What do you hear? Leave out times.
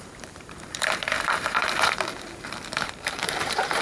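Masking tape being peeled off a car's freshly painted body panel in short rips and crumpled in the hand.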